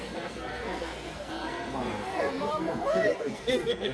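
Only speech: people talking across a table, with background chatter.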